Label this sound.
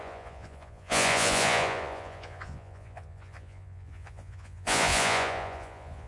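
shotgun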